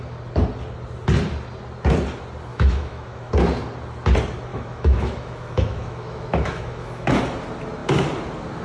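Footsteps climbing hardwood stairs and then crossing a hardwood floor: a steady series of about a dozen thumps, a little more than one a second, loudest in the middle.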